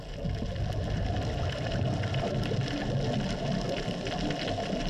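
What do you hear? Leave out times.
Underwater ambience picked up through a camera housing on a reef dive: a steady rush of water with scattered faint clicks.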